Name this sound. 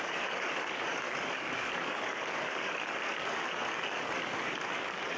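applause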